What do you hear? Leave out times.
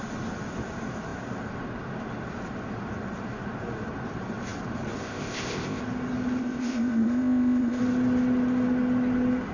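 Inside a Tokyo Metro Ginza Line 1000-series subway car.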